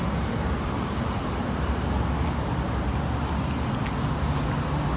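Steady low outdoor rumble of road traffic, with wind fluttering on the phone's microphone.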